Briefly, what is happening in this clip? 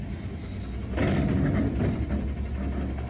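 McNeilus front-loading garbage truck's diesel engine running steadily as the truck pulls up to the curb, broken by about a dozen short sharp clanks and hisses from the truck and its carry can working the carts.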